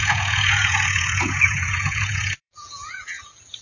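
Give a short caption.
A tractor engine running in the distance, a steady low hum under an even hiss.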